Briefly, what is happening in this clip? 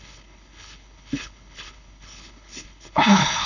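A graphite pencil shading on paper.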